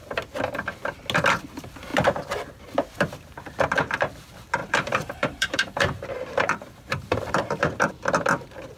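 Irregular clicks, taps and scrapes of hard plastic as the headlight's plastic bulb lid is fished out and worked into place behind the headlight housing.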